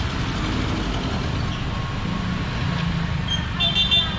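Steady low rumble of street traffic with idling and passing vehicles. A quick run of short, high-pitched beeps sounds about four seconds in.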